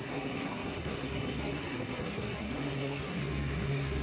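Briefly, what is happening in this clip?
Small single-cylinder petrol engine running, belt-driving a disk flour mill.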